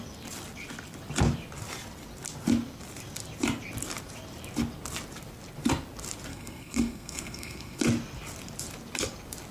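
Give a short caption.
Slime studded with foam beads being kneaded and squeezed by hand in a glass bowl.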